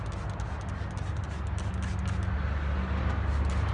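Trigger spray bottle squirting in many short, irregular hissing spurts, over a steady low rumble of wind on the microphone.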